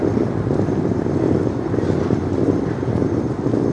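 Steady low rumble of outdoor city ambience with no distinct events.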